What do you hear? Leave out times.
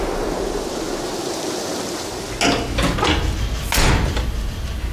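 Artillery shell explosion.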